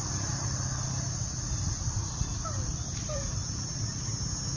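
Steady high-pitched drone of insects in the grass, over a low rumble, with a few faint short chirps about the middle.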